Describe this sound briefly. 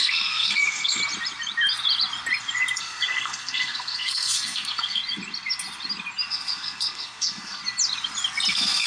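Several small songbirds chirping and singing, with short high calls and trills overlapping.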